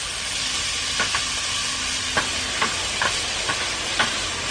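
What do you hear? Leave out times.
Eel and greens sizzling in a nonstick frying pan as they are stir-fried, with a steady hiss and a series of sharp knocks of the spatula against the pan.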